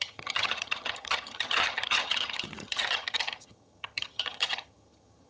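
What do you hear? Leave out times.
A tart tin on a baking tray sliding into a countertop oven, with a steady hum and a few clicks.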